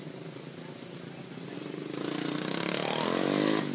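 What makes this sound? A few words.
motorcycle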